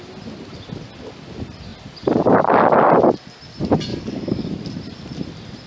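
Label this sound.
wind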